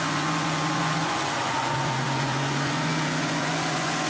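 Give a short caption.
T-90 tank's 1000 hp V12 diesel running hard under heavy load as the tank tries to drive out of deep mud, its pitch stepping up and down.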